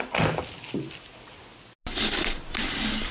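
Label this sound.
teacup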